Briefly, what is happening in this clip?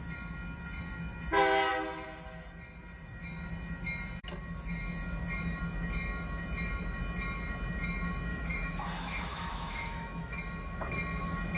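A New Orleans Public Belt diesel locomotive approaching on street track, its engine running steadily.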